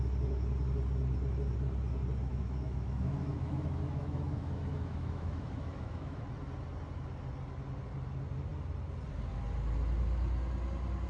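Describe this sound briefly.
Tarumi Railway Hi-mo diesel railcar pulling away from the station.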